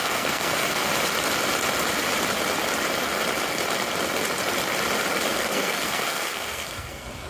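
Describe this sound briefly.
Rain falling steadily on a tent, heard from inside it, a continuous even hiss of drops on the fabric.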